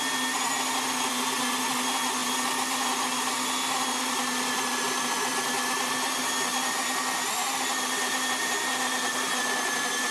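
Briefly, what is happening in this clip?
Electric chainsaw running under load in a homemade chainsaw mill, ripping lengthwise through a log with a steady high whine.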